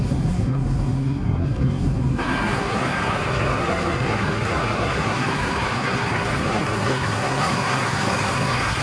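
International DT466 diesel engine of a school bus idling, just jump-started on a cold morning. About two and a half seconds in, the deep low hum drops out abruptly and a harsher, hissier running sound carries on at the same loudness.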